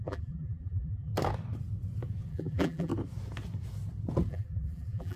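Handling noise as a blue plastic tub is wiped out with a cloth towel: a few sharp knocks and clicks, the loudest about two and a half seconds in, over a steady low hum.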